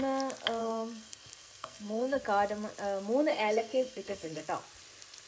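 Onions sizzling as they fry in ghee in a cast-iron pot, stirred with a wooden spoon, under a voice talking in drawn-out phrases.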